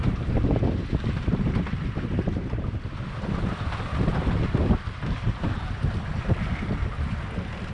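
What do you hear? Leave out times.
Wind gusting over the microphone, with a heavy low rumble, and open sea water washing below.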